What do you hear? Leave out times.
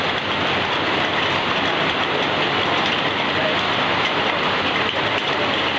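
Heavy rain falling steadily on and streaming off a corrugated roof, a loud, dense, even hiss with no breaks.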